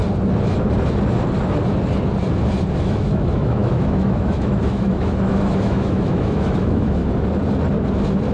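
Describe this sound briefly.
Market Street Railway streetcar No. 578, built in 1896, running on its rails: a steady rumble of wheels and its two GE 1000 traction motors, with a low hum and faint clicks.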